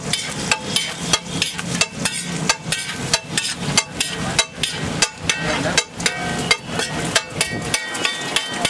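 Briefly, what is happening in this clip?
Metal spatula clanking and scraping against a large flat griddle as a heap of egg fried rice is tossed and mixed.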